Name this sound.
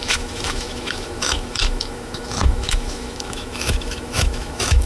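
carving knife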